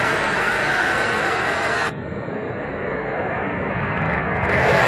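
F-35 Lightning II fighter jet's engine roaring, a loud steady rush. About two seconds in it cuts abruptly to a duller, quieter roar, which then swells louder toward the end.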